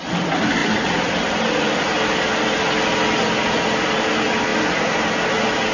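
Engine of a homemade tracked tank running steadily.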